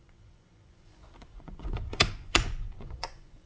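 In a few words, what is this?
pistol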